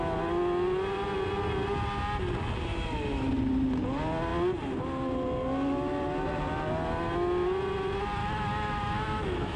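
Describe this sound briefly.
Onboard sound of a dwarf race car's motorcycle engine at racing speed. The revs climb down each straight and drop off into each turn, over and over, with steady rumble and rattle from the car underneath.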